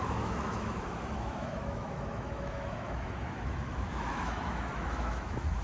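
Steady outdoor background rumble of road traffic, swelling a little near the start and again about four and a half seconds in.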